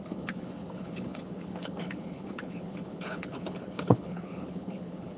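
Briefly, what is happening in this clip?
Biting into and chewing a sandwich: soft wet mouth sounds and scattered small clicks.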